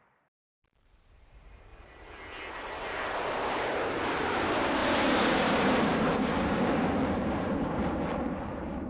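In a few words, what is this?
airplane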